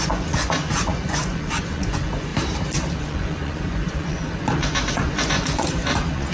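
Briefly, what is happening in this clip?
A plastic spoon stirring and scraping thick blue fluffy slime in a bowl, with irregular small clicks and rubbing scrapes as the glue and activator are mixed.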